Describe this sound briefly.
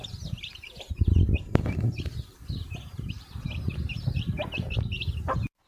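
A brood of Aseel chicks peeping constantly while they feed.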